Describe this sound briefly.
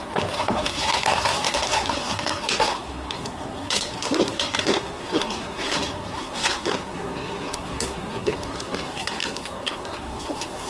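Plastic snack packets crinkling and rustling as they are handled and shaken out, mixed with crunchy chewing and biting of snacks.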